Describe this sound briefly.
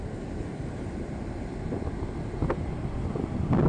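Strong sea wind buffeting the microphone.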